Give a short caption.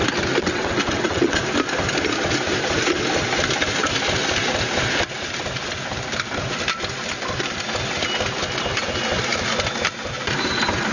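Diesel farm tractor engine running with a fast, even chugging as the tractor pulls a disc harrow through the soil. Its sound changes abruptly a few times.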